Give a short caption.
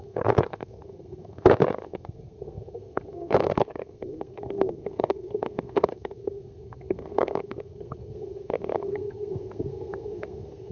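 Muffled underwater noise of a camera held under the sea: a steady low rumble of moving water.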